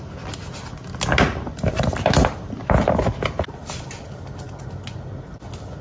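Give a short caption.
Wooden spoon stirring chunky soup ingredients in an enameled Dutch oven, giving scattered soft knocks and scrapes against the pot.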